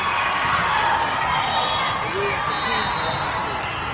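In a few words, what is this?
referee whistle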